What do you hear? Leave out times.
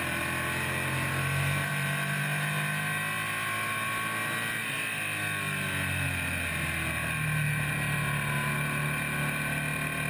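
Stock car engine heard from inside the cockpit while racing on an oval.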